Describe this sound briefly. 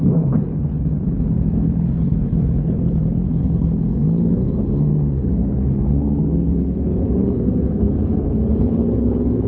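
Yamaha R1's inline-four engine running while riding, its pitch falling and rising with throttle and gear changes as the bike slows into traffic.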